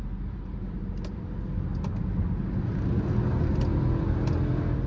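Dodge Durango R/T's 5.7-litre Hemi V8 heard from inside the cabin, accelerating and growing steadily louder, with a few sharp clicks over it.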